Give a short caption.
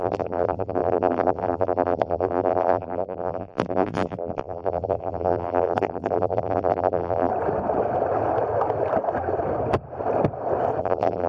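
Kayak paddle strokes splashing and water rushing close to a deck-mounted camera, with spray landing on it. A steady, muffled watery wash that breaks off sharply a few times.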